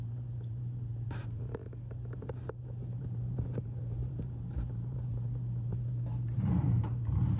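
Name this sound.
handling noise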